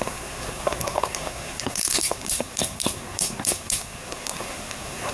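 Swing arm of a pair of Szco Scorpion steel handcuffs ratcheting through the cuff: a quick run of sharp metallic clicks about two seconds in, then single clicks at uneven spacing.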